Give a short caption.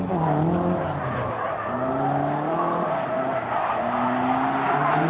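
Drift car's engine revving up and down over and over as the car slides sideways, with its tyres squealing and hissing on the tarmac while they smoke.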